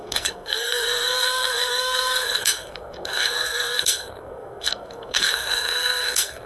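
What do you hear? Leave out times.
Small battery motor and gears of a toy train car whirring in four short runs, each ending in a sharp click as the power switch is flicked off; light plastic clicks from handling the car come before the first run.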